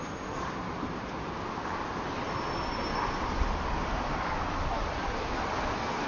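Tram running along its tracks: a steady rolling rumble that grows a little louder about three and a half seconds in.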